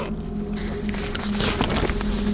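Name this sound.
zipper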